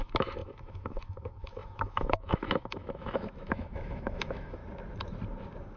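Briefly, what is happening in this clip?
Irregular clinks, knocks and scrapes of a trad climber's gear rack, carabiners and cams, and of hands and shoes on rock as the climber moves up a crack. Under them runs a steady low rumble of wind on the microphone.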